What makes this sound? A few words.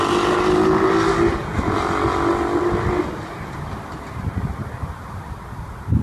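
go-kart engine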